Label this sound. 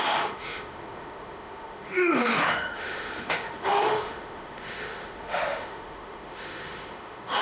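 breathing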